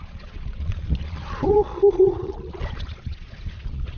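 A hooked black drum thrashing and splashing in the shallows at the water's edge, with wind rumbling on the microphone. About one and a half seconds in, a short voiced exclamation.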